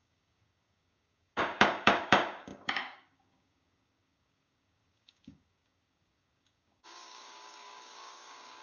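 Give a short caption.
About five quick, sharp hammer taps on a punch set into wood.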